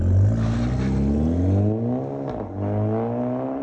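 Skoda Octavia A7 1.8 turbo four-cylinder running through a tuned exhaust (resonator deleted, aftermarket muffler with a vacuum-valve bypass, split dual outlets) as the car accelerates away. The exhaust note climbs steadily, dips briefly with a click about halfway through, then climbs again.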